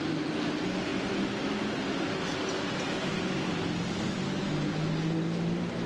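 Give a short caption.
Busy city-street traffic: motor vehicle engines running close by under a steady wash of road noise, with a low engine hum that slowly drifts in pitch.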